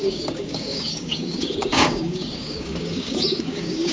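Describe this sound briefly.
Red Chinese owl pigeons cooing continuously, low warbling coos overlapping one another, over a repeated thin high chirping. A few sharp clicks stand out.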